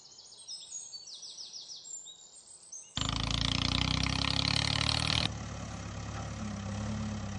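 Birds chirping over a quiet background for about three seconds, then a heavy truck engine sound starts abruptly and runs loudly. About halfway through it cuts to a steadier, lower engine running sound.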